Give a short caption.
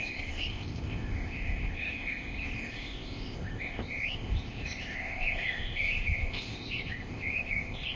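Small birds chirping and twittering continuously in many short, quick notes, over a low rumble of wind or handling noise on the microphone.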